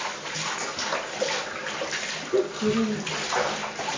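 Water running and splashing in a bathtub as a cat is washed in it, a steady hiss with uneven surges.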